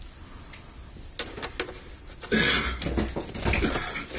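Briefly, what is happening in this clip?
Light, irregular clicking and scraping of plastic terminal knobs and nuts being turned on the threaded studs of an old plastic-cased Gallagher fence energizer.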